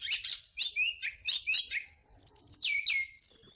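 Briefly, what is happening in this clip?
A caged anis binbin thrush singing loudly in a fast, varied medley of chirps, trills and sharp downslurred whistles, the borrowed calls of other birds that it mimics.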